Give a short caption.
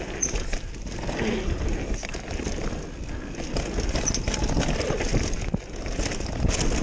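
Mountain bike descending a dirt singletrack at speed: tyres running over dirt, with frequent knocks and rattles from the bike over bumps and a heavy wind rumble on the microphone.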